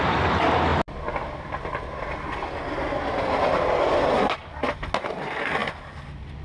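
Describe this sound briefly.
Skateboard wheels rolling on concrete with a few sharp clacks of the board hitting the ground.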